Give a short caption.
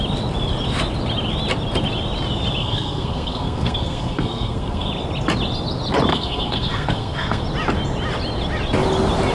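Scattered sharp clicks and knocks of clamps being loosened and set down, over faint outdoor background with small birds chirping throughout.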